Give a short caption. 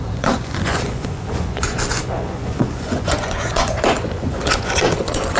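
Small metal pins being pulled from the latches of a pine wooden crate and set down.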